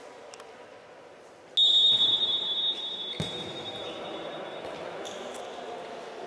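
Referee's whistle blown once: a loud, shrill blast of about a second, starting sharply about two seconds in and ringing on in the hall. A few sharp ball knocks are heard on the court around it.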